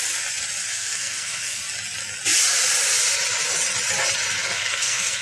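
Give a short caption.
Thick bacon slices sizzling in a hot cast-iron skillet: a loud sizzle that slowly eases off.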